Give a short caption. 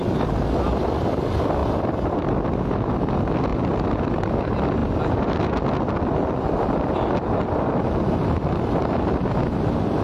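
Steady, loud wind rush buffeting the microphone of a moving motorcycle, with engine and road noise mixed in.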